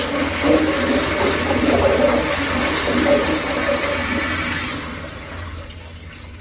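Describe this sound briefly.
Acorn stainless steel toilet flushing from a wall push-button flush valve. A few light clicks come first.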